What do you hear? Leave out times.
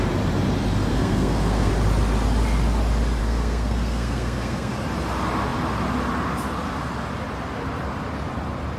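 Road traffic.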